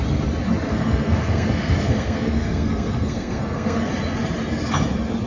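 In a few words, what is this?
freight train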